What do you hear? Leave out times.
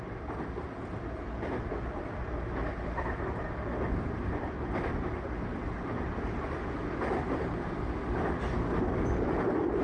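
Tokyu 2020 series train's Mitsubishi full-SiC MOSFET VVVF inverter and traction motors, a loud motor whine rising in pitch as the train accelerates away from the station.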